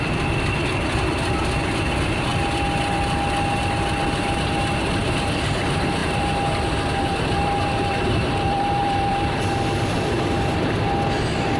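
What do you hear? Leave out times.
British Rail Class 50 diesel locomotive's English Electric 16-cylinder engine running, with a steady high whine over it for the first two-thirds.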